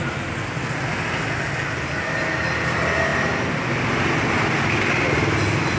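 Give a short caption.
Steady road traffic noise, even and continuous, with no distinct knocks or clatters.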